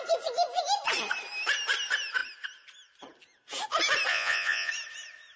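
A baby laughing in quick, high-pitched bursts of giggles and squealing belly laughs. The laughter comes in separate takes, with a short pause past the middle before a last burst fades out.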